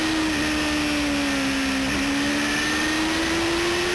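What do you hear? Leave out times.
Suzuki GSX-R sportbike's inline-four engine heard from on the bike: it pulls up through the revs with a few quick dips in pitch at gear changes.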